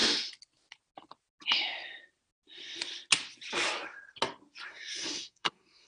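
A man breathing hard after a timed core exercise round: about five loud, hissy breaths roughly a second apart, with a few small clicks between them.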